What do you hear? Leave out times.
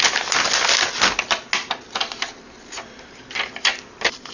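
Brown kraft paper bags rustling and crinkling as they are handled and packed, in irregular bursts with short pauses between them.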